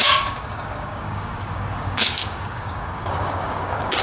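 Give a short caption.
Pistol fired again and again.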